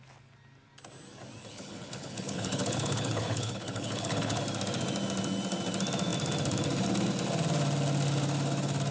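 Power drill spinning a hole-saw-style spot weld cutter on a long extension into the sheet metal of a truck bed, cutting out a spot weld. It builds up about half a second in and then runs steadily under load, with a rapid chatter from the cutter and a thin high squeal from the metal through the middle.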